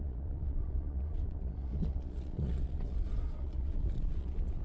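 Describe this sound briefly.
Steady low rumble of a Ford pickup on the move, heard inside the cab.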